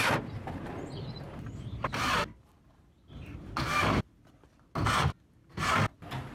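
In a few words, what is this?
hand saw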